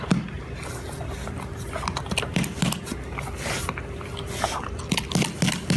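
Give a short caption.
A horse knocking on wood in runs of sharp knocks.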